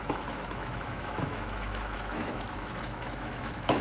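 Pot of beans and plantain simmering on a gas hob while a silicone spatula stirs the plantain chunks through the sauce, with a steady hiss of bubbling and flame. A few soft knocks of the stirring, and one sharper knock near the end.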